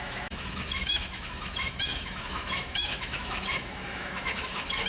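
Finches calling: short, high chirps in quick clusters, starting about a second in.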